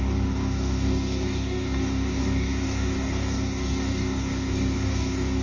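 Fire-rescue truck's engine running steadily with a constant drone while its pump feeds a hose line.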